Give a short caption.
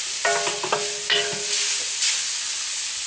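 Vegetables and chicken sizzling in a very hot wok, stirred and tossed with wooden spatulas that scrape and clack against the pan, making it ring briefly several times.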